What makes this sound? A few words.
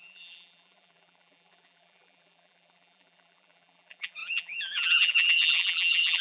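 parrot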